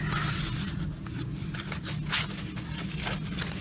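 Paper pages of a handmade journal rustling and being handled as a page is turned, with one sharper paper snap a little over two seconds in.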